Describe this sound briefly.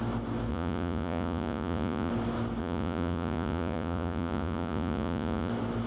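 Outdoor air-conditioner condenser unit running, its fan blowing air in a steady rush over a constant low electrical hum.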